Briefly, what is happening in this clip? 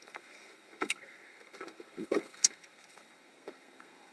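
Small items rummaged through and handled beside a car seat.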